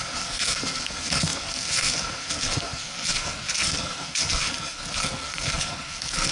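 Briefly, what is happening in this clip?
Footsteps crunching through dry fallen leaves on a forest path at a steady walking pace.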